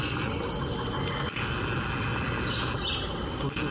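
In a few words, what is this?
forest ambience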